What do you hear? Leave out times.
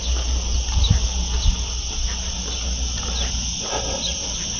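Insects buzzing steadily.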